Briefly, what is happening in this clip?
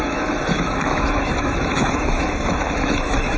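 Electric MST CFX radio-controlled scale crawler driving over rough ground: a steady low rumble with about four sharp knocks spread through it as the chassis and wheels hit the terrain.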